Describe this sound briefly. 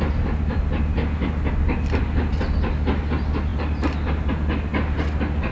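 GWR King class four-cylinder 4-6-0 steam locomotive No. 6023 'King Edward II' working a train of coaches away from a station.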